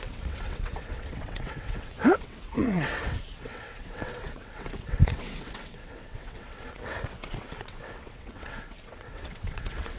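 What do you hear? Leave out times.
Mountain bike ridden fast down a rough dirt trail: the tyres and bike clatter over roots and ruts.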